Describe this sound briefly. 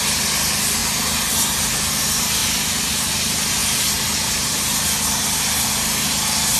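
Gas preheating torch burning steadily at a thermite rail-weld mould over a low steady hum.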